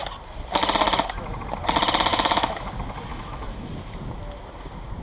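Airsoft electric gun firing three short full-auto bursts, a fast even rattle, the last ending about two and a half seconds in.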